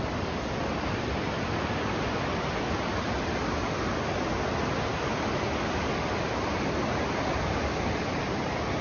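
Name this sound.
river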